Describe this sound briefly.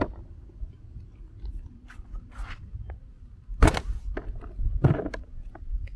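Bait catapult being loaded with boilies and fired.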